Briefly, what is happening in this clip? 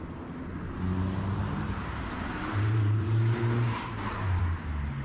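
Motor vehicles passing close by on a road, one after another.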